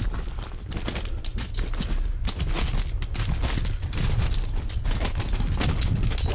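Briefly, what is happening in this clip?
Footsteps crunching and scuffing on a stony mountain trail, a quick, irregular run of steps over a steady low rumble.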